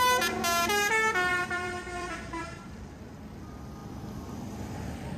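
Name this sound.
tractor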